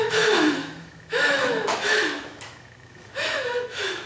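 A woman gasping heavily, three breaths each with a downward-sliding vocal sound.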